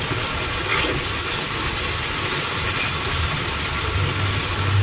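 Tomato and monkfish sauce simmering in a steel pan on the hob, a steady sizzle with a faint tick about a second in.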